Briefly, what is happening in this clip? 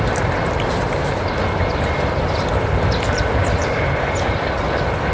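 A steady low rumble with a faint hiss.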